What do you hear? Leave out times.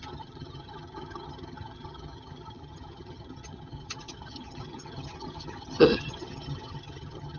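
Hand tools working the bolts of an opened diesel engine's cylinder head with a breaker bar and socket.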